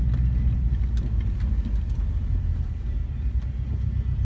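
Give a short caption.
Inside the cabin of a 2004 Subaru Forester driving over a rough dirt track: the flat-four engine drones under load.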